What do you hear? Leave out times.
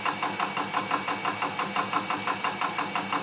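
A fly cutter's insert on a Rockwell milling machine is taking an interrupted face cut in a steel block.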